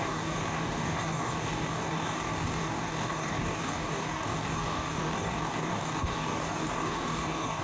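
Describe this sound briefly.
2004 Detroit Diesel Series 60 14.0-litre inline-six turbodiesel idling steadily, with a steady whine over the engine note.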